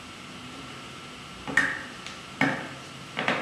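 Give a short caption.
Laser-cut MDF pieces clicking and knocking as an upright piece is pressed firmly into the slots of the stand's base.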